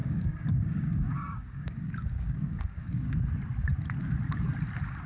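Muffled underwater sound picked up by a camera in the sea: a low rumbling wash of water with scattered small clicks, and a thump about half a second in.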